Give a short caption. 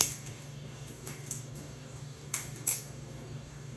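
Crab leg shell cracking and snapping between the fingers as the meat is picked out: scattered sharp clicks and crackles.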